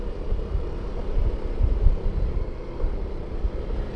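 Yamaha Mio M3 125 single-cylinder scooter running at low riding speed, heard as a steady low rumble mixed with road and wind noise.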